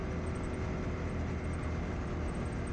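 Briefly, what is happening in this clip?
Side-by-side UTV engine and drivetrain running at a steady cruise, with a steady whine over a low rumble.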